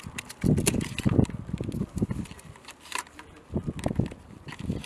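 12-gauge shells being pushed one after another into the tube magazine of an M870 pump-action shotgun: a run of short, sharp clicks with duller handling knocks.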